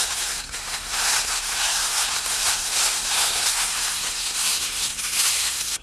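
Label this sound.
plastic bag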